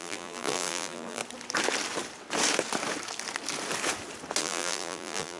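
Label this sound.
footsteps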